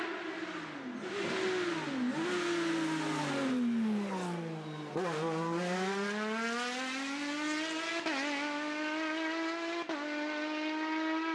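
Race car engine braking into a bend: its pitch falls, with short throttle blips on the downshifts. About four and a half seconds in it pulls hard away, the pitch climbing steadily with quick upshifts twice near the end.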